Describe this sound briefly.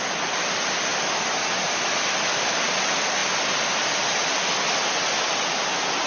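Creek water rushing in whitewater cascades over sloping bedrock and boulders: a steady, unbroken rush.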